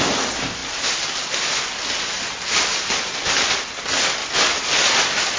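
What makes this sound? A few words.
plastic bag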